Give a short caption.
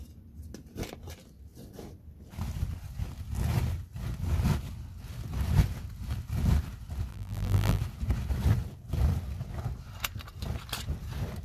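A knife scraping and cutting at packed earth and wood, with the rustle of a woven plastic sack being handled and many small clicks and knocks.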